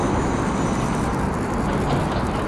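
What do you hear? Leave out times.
Steady jet engine noise from Air Force Two, a twin-engine Boeing C-32 (military Boeing 757), on final approach with its landing gear down.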